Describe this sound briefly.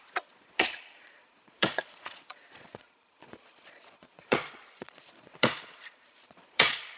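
Long-handled forged felling axe (Maral 2, 75 cm handle, 1850 g head) chopping into a standing tree trunk.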